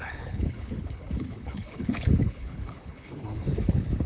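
Wind buffeting the microphone in irregular low rumbles, over water sloshing where a large fish is held in the water at the side of a boat for release; one brief sharper splash-like sound a little past halfway.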